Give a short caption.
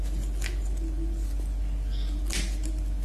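Scissors snipping the stems and leaves of a mini bougainvillea bonsai.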